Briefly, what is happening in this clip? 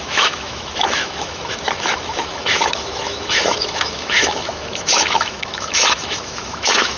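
Water splashing around a canoe, with a Deutsch Drahthaar (German wirehaired pointer) swimming close alongside.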